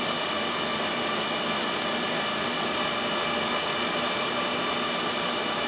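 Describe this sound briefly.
Cooling fans of an HP ProLiant DL380 G4 server running steadily at power-on: an even rushing hiss with several fixed whining tones.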